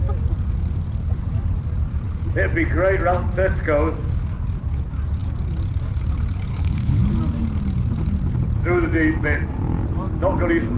S Cliff, Bridlington, UK - race the waves ...
race the waves ... beach straight line racing ... motorbikes ... cars ... vans ... flat beds ... americana ... xlr sass on tripod to zoom h5 ...